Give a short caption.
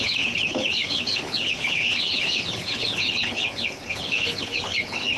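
A flock of young guinea fowl keets chirping nonstop, many short high-pitched peeps overlapping into a steady chatter.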